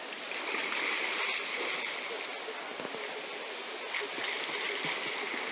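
River water running over rocks, with splashing as a person wades through a shallow pool.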